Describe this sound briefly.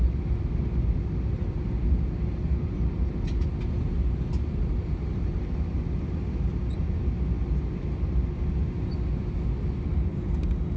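Cabin noise of an Airbus A320 taxiing: a steady low rumble from the engines at idle and the airliner rolling along the taxiway, with a constant hum running through it.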